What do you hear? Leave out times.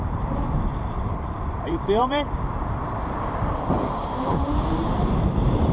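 Wind rushing over the microphone from riding an electric bike at speed on a road, a steady dense noise.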